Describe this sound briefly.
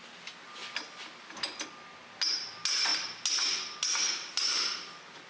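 Big hammer driving a new pinion yoke onto the splined pinion shaft of a Jeep JK Dana 30 front axle, metal on metal. A few light taps.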